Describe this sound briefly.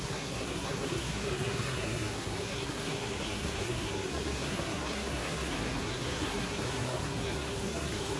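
Steady street traffic noise, with a constant hum running under it.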